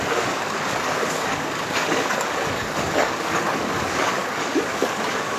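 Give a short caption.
Wind buffeting the microphone over choppy harbour water slapping against the hulls of moored boats, steady throughout with small crackles.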